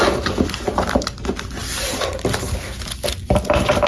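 Packaging crinkling and rustling as sticker sheets and their wrapping are handled, in quick irregular crackles.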